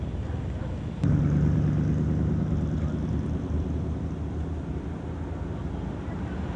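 Classic car engines running as the cars drive past, a low, steady engine sound that jumps louder about half a second in.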